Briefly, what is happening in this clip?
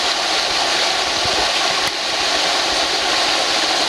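Small mountain waterfall pouring onto rocks: a steady rush of falling water.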